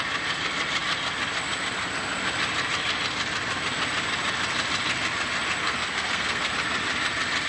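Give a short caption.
Slow-moving freight train headed by Union Pacific diesel locomotives rolling past, a steady rumble and hiss of wheels on rail mixed with engine noise.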